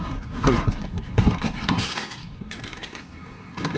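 Small metal tobacco tins clinking and rattling against each other as they are rummaged through and lifted out of a cardboard box, in irregular short knocks.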